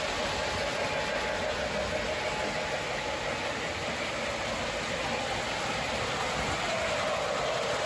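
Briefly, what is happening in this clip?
Model trains running.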